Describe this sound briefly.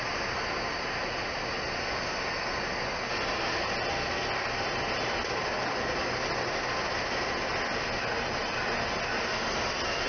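TIG welding arc on a steel pipe during the final cap pass.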